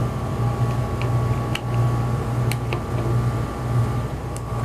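Steady low mechanical hum, with a few faint, sharp clicks of a screwdriver working at the terminals and cord clamp inside a power tool's plastic handle.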